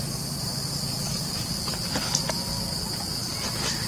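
Steady high-pitched insect drone, cicadas or crickets, in forest, with a few faint clicks about halfway through and near the end.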